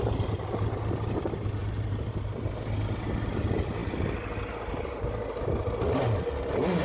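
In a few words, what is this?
motorcycle engine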